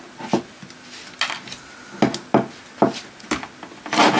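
Keihin CV carburettor bodies being worked apart by hand, their metal castings and joining pieces knocking and clicking: a string of irregular clunks, the loudest about one, two and four seconds in.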